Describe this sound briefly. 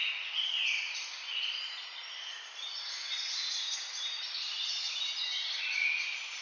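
A faint, dense chorus of many small birds chirping and trilling over one another without pause.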